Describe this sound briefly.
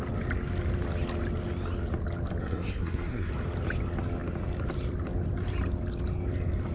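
A kayak under way on calm water gives a steady low rumble throughout.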